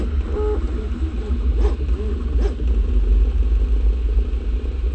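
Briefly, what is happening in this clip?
Original Prusa i3 MK3S 3D printer printing, its X- and Y-axis stepper motors whirring and buzzing as the print head and bed move, over a steady low hum.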